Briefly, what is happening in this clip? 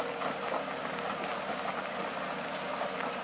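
Valmet 840.3 forwarder's diesel engine running steadily as the loaded machine crawls through deep mud on its bogie tracks.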